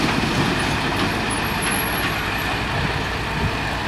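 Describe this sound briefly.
Diesel engine of an O&K K50 quarry dump truck running as the truck drives.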